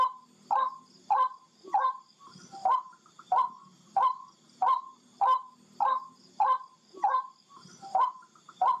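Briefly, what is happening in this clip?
Barred rail (tikling) calling.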